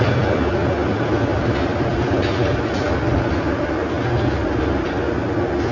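Chopped onions sizzling in hot oil in a kadhai: a steady, even hiss.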